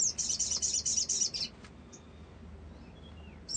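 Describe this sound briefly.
Caged male sunbird (sogok ontong) calling.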